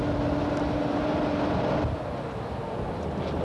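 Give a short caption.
Motor vehicle running and driving over rough ground, heard from on board.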